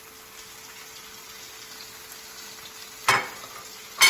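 Red mullet fillets in tomato sauce sizzling gently in a frying pan, with a faint steady tone under the sizzle. Two sharp clicks, about three and four seconds in, are the loudest sounds.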